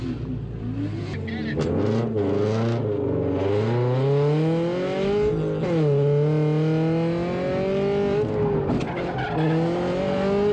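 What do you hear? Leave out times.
Drift car's engine revving hard through a run, its pitch rising and falling over and over as the throttle is worked and gears change.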